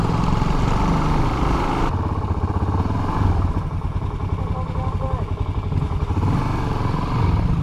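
Suzuki DRZ400SM's single-cylinder engine running under way, with wind noise on the microphone; the sound drops about two seconds in as the bike slows for a turn.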